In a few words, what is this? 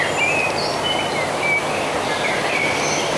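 birds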